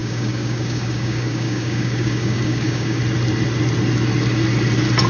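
A steady low motor hum, with spice paste and tomato frying softly in a stainless steel pot.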